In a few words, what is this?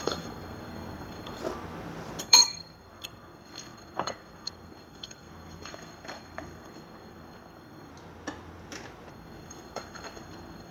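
dishes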